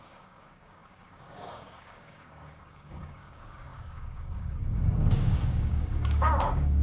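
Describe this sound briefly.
A small dog snoring faintly.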